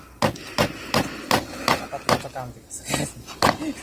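Sharp knocks repeating evenly at about three a second, with a short pause a little before three seconds in.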